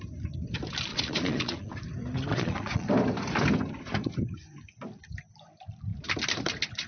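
Water sloshing and lapping against the hull of a small wooden outrigger boat, in irregular splashes.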